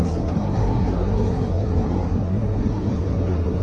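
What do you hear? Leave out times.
Diesel locomotive passing slowly along a station platform hauling passenger carriages, its engine running with a steady low drone.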